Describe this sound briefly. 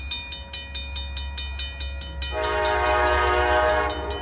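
Air horn of an approaching CSX SD40-3 diesel locomotive sounding the grade-crossing signal: long, long, short, long. Under it the locomotives' low diesel rumble grows louder as the train draws near.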